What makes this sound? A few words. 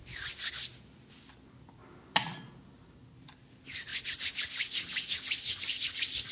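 hands rubbing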